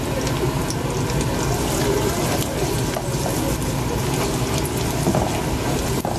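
Garlic cloves frying in hot oil in a wok, a steady sizzle, with a wooden spoon scraping now and then as it stirs them through the metal frying basket.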